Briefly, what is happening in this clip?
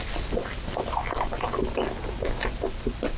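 Close-up chewing and mouth sounds of a person eating a soft, cream-filled soufflé sandwich: a steady stream of small wet clicks and smacks.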